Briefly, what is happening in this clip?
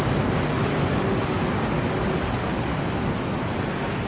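Wind blowing in through open windows, a steady rushing noise that slowly fades.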